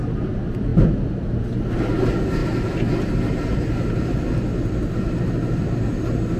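Steady low rumble of indoor room ambience in a bookstore café, with a faint murmur in the background and a single thump about half a second in.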